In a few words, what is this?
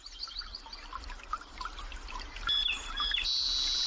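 birds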